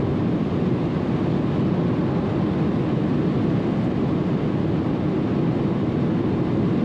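Steady, loud cabin roar of a BMW 335i's turbocharged straight-six under load at about 250 km/h, mixed with wind and tyre noise as the car accelerates in top gear toward its speed limiter.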